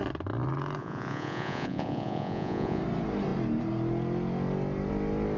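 Ford Coyote 5.0 V8 of an S550 Mustang, heard from inside the cabin, accelerating hard and climbing in pitch through the gears, with a drop in pitch at each upshift.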